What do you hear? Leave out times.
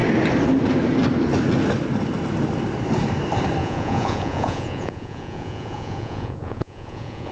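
Class 20 diesel locomotive.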